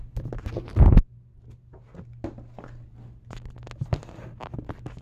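Handling noise as a camera is picked up off the floor and moved: scattered knocks, rubbing and clicks, the loudest a heavy thump about half a second in, over a steady low hum.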